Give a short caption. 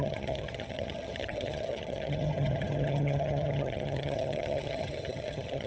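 Scuba diver's regulator breathing heard underwater.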